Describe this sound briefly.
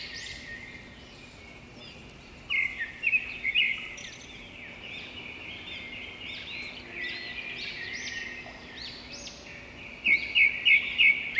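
Songbirds singing.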